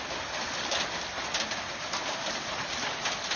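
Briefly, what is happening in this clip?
Heavy hailstorm: hail and rain pelting down in a dense, steady clatter.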